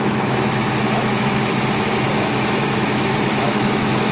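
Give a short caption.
Fire truck's engine running steadily, a constant hum that does not change.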